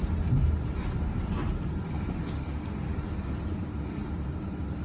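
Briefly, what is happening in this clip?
Cabin sound of an electric city bus.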